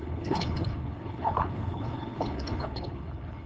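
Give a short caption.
Bajaj Pulsar motorcycle's single-cylinder engine running at low speed as the bike rolls slowly, a low steady rumble.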